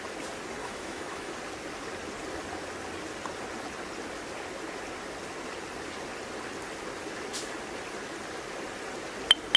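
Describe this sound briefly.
Steady rush of a flowing stream.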